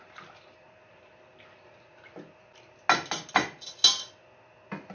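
A utensil clinking and knocking against a stainless steel mixing bowl while a thick bubble solution is stirred: faint ticks at first, then a quick run of five or six sharp clinks about three seconds in, and a couple of softer knocks near the end.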